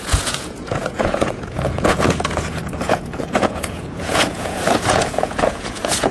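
Cardboard trading-card box, its packs and cards being handled on a tabletop: irregular rustling and scraping of cardboard and wrapper, with sharp clicks and taps scattered throughout.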